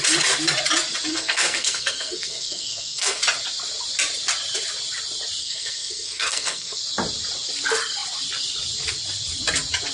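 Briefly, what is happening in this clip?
Steady, high-pitched insect chorus, like crickets, with scattered sharp clicks and knocks.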